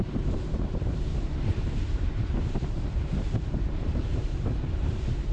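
Heavy wind buffeting the microphone of an outboard motorboat running fast on plane, with the motor and rushing water underneath as a steady loud rush.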